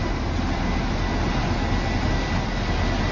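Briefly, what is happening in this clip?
Steady running noise of a moving road vehicle.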